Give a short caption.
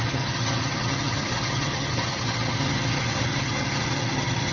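Jensen 85 toy steam engine running fast and steadily on live steam from its esbit-fired boiler, with a steady low hum.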